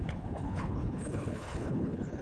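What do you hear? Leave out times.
Siren wailing.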